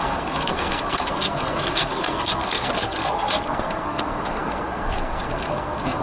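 Scissors trimming the edge of a template, a series of short, irregular snipping clicks over light handling noise.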